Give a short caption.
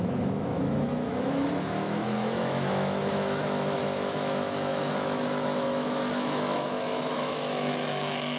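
A Dodge pickup's gasoline engine at full throttle, pulling a weight-transfer sled.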